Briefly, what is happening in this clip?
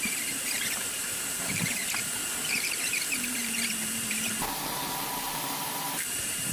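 Kaleido M10 Pro drum coffee roaster running, its motor and fan humming, with many small irregular clicks and pops from the beans in the drum. The steady hum changes pitch abruptly several times.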